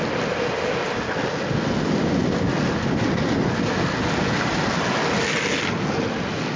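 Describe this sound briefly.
Wind rushing over the microphone at downhill longboarding speed, with the rumble of longboard wheels rolling on asphalt.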